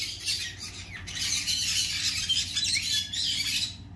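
Parrots, most likely the Pyrrhura conures, squawking harshly and continuously, breaking off about four seconds in.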